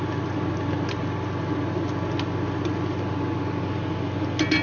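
Steady low kitchen hum, with a quick run of sharp clicks and knocks near the end as a spatula scrapes and taps chili paste out of a plastic blender jar into the pot.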